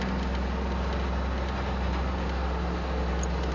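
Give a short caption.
Steady wind rush and low rumble on a helmet-mounted camera's microphone while riding a hired electric bike, with road and tyre noise underneath and a faint hum.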